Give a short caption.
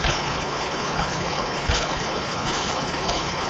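Computer mouse clicking: about five short, sharp clicks, two close pairs and one on its own, over a faint steady low hum.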